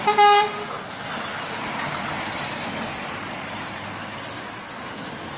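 A single short horn toot, one steady pitched note about half a second long. Then a Scania truck with a curtainsider trailer drives past with steady engine and tyre noise that slowly eases as it moves away.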